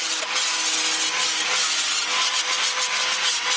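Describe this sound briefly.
Angle grinder grinding galvanised steel down to bare metal ahead of welding: a steady whine over a continuous rasping grind with crackles as the disc bites.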